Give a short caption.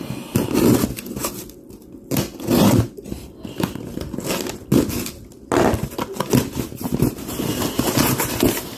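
A cardboard shipping box being opened by hand: flaps pulled and bent open and crumpled brown packing paper rustled and crinkled, in irregular sharp rips and rustles.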